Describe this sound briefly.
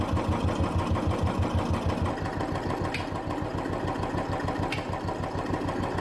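Royal Enfield Classic 350's single-cylinder UCE engine running at idle with its valve train exposed, a steady thumping beat with a metallic tappet rattle over it, which most commonly comes from poor oil flow or a valve-train fault.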